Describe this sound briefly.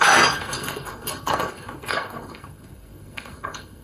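Snack packaging being handled and rummaged through: soft crinkling and rustling of wrappers.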